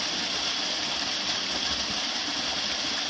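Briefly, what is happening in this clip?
Small rocky stream spilling over a low ledge in a little cascade: steady, even sound of running water.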